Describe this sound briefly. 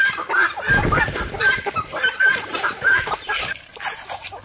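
A flock of chickens clucking and calling over each other while feeding on scattered corn.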